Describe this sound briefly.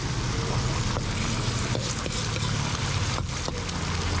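Food sizzling in a hot wok as egg and pork are stir-fried, with a metal wok ladle scraping and clinking against the pan throughout.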